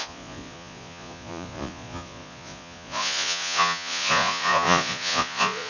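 Food frying in a pan on a camp stove, sizzling and being stirred, with scraping and clattering strokes of the utensil against the pan. It starts about three seconds in, after a quieter stretch.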